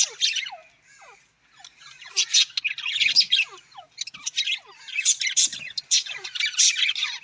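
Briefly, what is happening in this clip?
A flock of budgerigars chattering and warbling.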